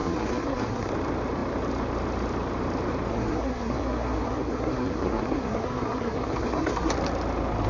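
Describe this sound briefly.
Land Rover Defender 110's 300Tdi four-cylinder turbodiesel engine running steadily at low revs, heard from inside the cab while the vehicle creeps down a steep snow-covered slope.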